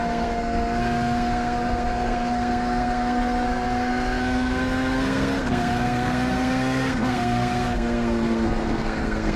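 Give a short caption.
Yamaha YZF600R inline-four running through a Two Brothers C2 aftermarket exhaust while riding: the engine note climbs and drops back at each gear change.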